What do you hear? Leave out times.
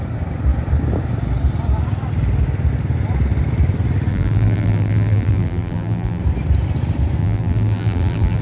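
Busy street sound of motorbike engines running and passing close by, under a steady low rumble, with people's voices in the background.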